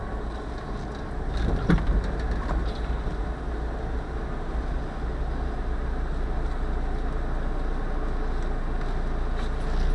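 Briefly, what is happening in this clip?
Mazda MX-5's four-cylinder engine running steadily at low speed, with road and tyre noise as the car rolls slowly over paved village streets.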